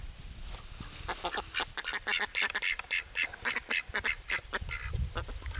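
Mallard ducks quacking: a quick run of short quacks, about four or five a second, then one longer drawn-out call near the end.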